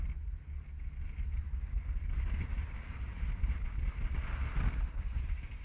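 Coast Guard rescue boat running through heavy surf: wind buffeting the microphone over a steady low rumble, with breaking water and spray rushing past the hull, surging louder about five seconds in.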